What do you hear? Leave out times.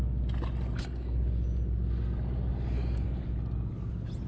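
Fishing boat's engine running steadily with a low drone, with wind and water noise over it. A few faint, short high chirps come now and then, and bursts of light clicking come late on.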